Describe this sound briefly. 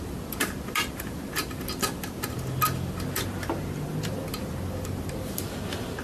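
Small, sharp metal clicks and taps, scattered irregularly, as hands work a wire clip against the sheet-metal end bracket of a Ricoh IM C copier fuser unit.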